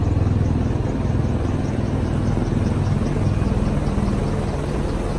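Military helicopters flying low overhead: a loud, steady rotor thrum and engine noise.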